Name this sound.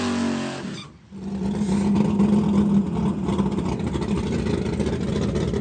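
car engine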